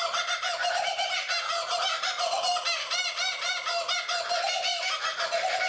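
Laughing kookaburra calling: a fast, continuous run of repeated rising-and-falling laughing notes.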